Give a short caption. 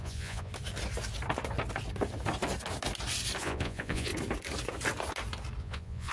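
Paper and glossy card rustling and crackling as folded posters and inserts are handled and unfolded.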